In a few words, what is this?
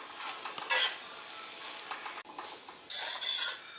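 spatula stirring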